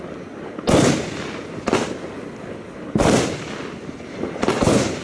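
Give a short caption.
Bright Star Aerial Array 25-shot barrage cake firing shot after shot.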